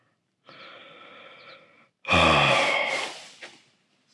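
A man draws a long breath, then lets out a loud sigh that falls in pitch, about two seconds in.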